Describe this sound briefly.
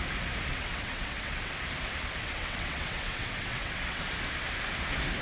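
Heavy thunderstorm rain falling steadily, an even hiss.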